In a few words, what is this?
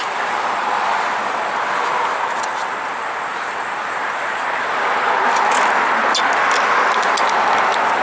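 background noise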